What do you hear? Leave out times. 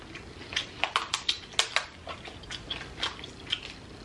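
Close-up eating sounds: chewing.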